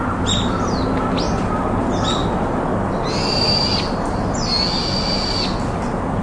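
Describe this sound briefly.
Birds calling.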